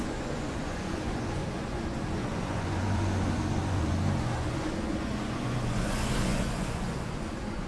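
City street traffic: vehicle engines running with a low hum that grows louder in the middle, and a brief hiss about six seconds in.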